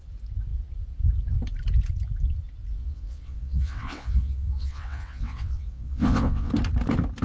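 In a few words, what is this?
water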